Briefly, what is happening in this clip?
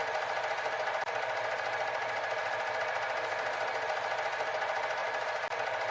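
Film projector running.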